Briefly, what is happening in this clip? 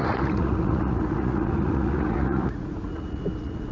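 Electric trolling motor on a raft humming steadily with a constant tone, over a haze of water and air noise.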